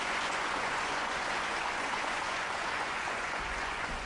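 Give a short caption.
Audience applauding.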